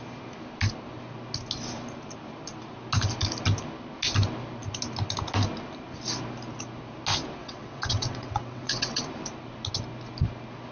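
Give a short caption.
Typing on a computer keyboard: quick, irregular keystrokes in short runs with brief pauses between them.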